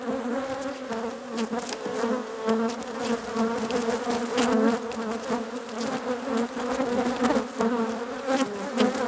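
A large number of honeybees buzzing around an opened hive: a dense, steady hum whose pitch wavers slightly, with a few light clicks scattered through.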